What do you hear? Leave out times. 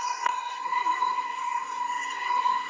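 Table-mounted router running a high, steady whine as a bearing-guided profile bit cuts the edge of a wooden ring, the pitch dipping and wavering slightly under load as the wood is fed around.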